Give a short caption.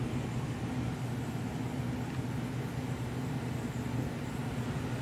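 2003 Bryant 80% gas furnace's blower running in cooling mode: a steady low hum with a rush of air through the return grille.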